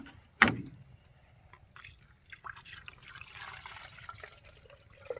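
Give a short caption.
Water poured into a stainless steel kettle, filling it.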